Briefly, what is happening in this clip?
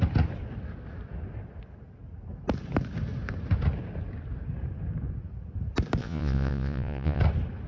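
Aerial firework shells bursting in a display.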